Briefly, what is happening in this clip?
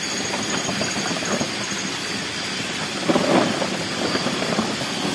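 Night-time forest insects buzzing and chirping steadily.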